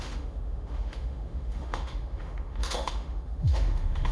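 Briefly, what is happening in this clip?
Footsteps and handling noise in a derelict concrete bunker.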